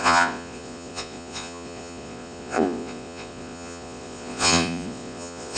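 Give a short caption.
Scattered metal clicks and knocks as a removed brake caliper is handled and hung from the coil spring on a wire brake caliper hanger.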